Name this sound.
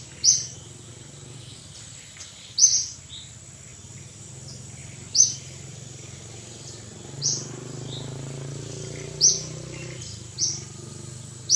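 bird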